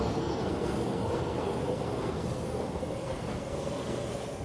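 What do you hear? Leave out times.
IGBT-VVVF inverter and traction motors of an electric train whining as it accelerates, with pitch rising steadily, over wheel-on-rail rumble and clatter.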